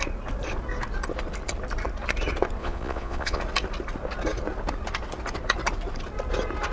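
Close-miked chewing of a soft fish ball: wet mouth smacks and a quick, irregular run of sharp clicks, over a steady low hum.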